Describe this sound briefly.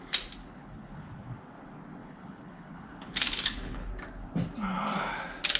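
Long ratchet wrench on the Datsun L16's cylinder head bolts.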